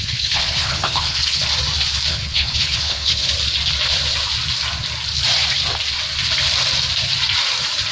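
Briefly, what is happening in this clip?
Water spraying from a garden hose onto cattle and splashing on a concrete floor, a steady hiss that swells and eases a little as the spray moves.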